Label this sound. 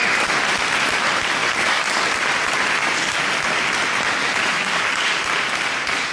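applause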